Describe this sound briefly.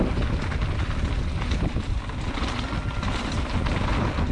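Wind buffeting the microphone of a Canyon Lux mountain bike being ridden along a dirt trail, with frequent small knocks and rattles from the bike over the rough ground.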